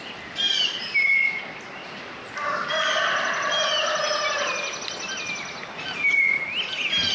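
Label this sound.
rooster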